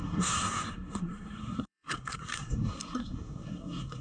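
Wind rumbling on the microphone of a kayak on open water. After a short break, a quick run of sharp clicks and knocks: gear being handled at the kayak's deck, then softer rustling.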